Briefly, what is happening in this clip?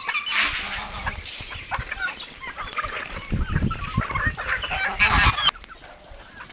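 Mixed farmyard poultry flock calling: geese honking over chickens clucking.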